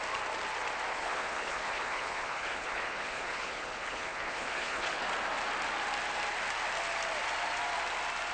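Large theatre audience applauding, starting suddenly and keeping up a steady clapping.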